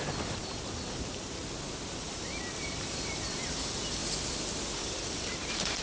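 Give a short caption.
Outdoor ambience: a steady background hiss with faint bird chirps.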